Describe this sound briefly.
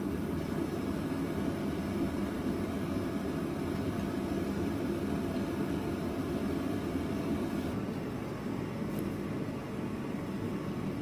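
Forge running with a steady, even rushing noise.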